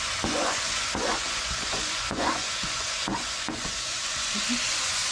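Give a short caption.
Julienned carrots and bell peppers sizzling as they stir-fry in a frying pan on a gas stove, with a wooden spoon stirring and scraping them.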